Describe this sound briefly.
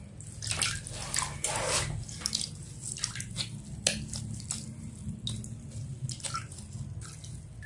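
Milky liquid dripping and splashing into a bowl as a soaked cloth bundle of ground paste is squeezed out by hand. The drips come in irregular bursts over a faint steady low hum.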